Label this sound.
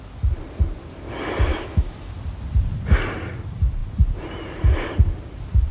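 breathing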